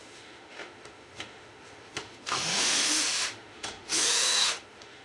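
Ryobi cordless drill/driver run in two bursts of about a second each, backing fasteners out of a garbage disposal's housing; the second burst rises in pitch as the motor spins up. A few light clicks come before the bursts.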